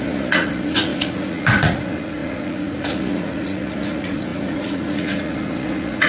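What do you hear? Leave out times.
Eggs knocked and cracked against a glass mixing bowl: a few sharp, scattered clicks over a steady low hum.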